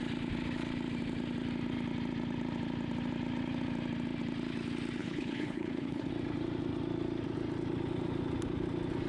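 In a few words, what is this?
motorcycle engine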